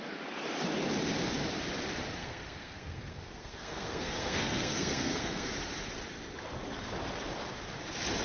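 Lake waves breaking and washing up a sandy beach, three surges a few seconds apart, with wind rumbling on the microphone.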